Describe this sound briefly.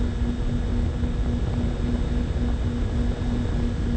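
Twin electric motors and propellers of a MyTwinDream FPV plane droning at a steady cruise pitch, heard from the onboard camera, with wind rumbling over the microphone and a thin high whine held steady above.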